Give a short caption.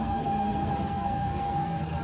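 Siemens C651 metro train braking into a station.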